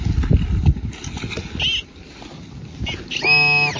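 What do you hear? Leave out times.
Digging in loose soil with a hand digger and gloved hands: scraping and crumbling earth over a low rumble.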